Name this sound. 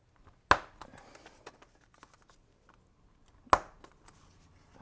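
paper punch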